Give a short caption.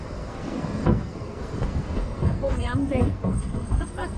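Steady rumble of a narrow-gauge railway carriage running on the rails, with scattered clicks and knocks from the wheels and track, heard from inside the open carriage.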